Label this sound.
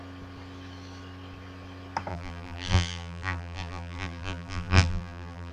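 headset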